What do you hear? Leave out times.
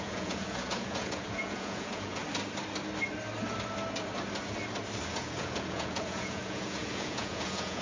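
Kiwifruit sorting and grading machine running: a steady hum from the drive and conveyors.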